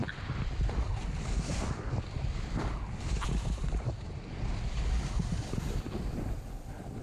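Wind buffeting the microphone during a fast downhill run, mixed with the hiss and scrape of a snowboard sliding over snow, broken by irregular knocks and scrapes.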